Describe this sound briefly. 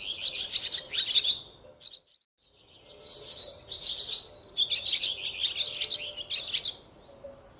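Birdsong.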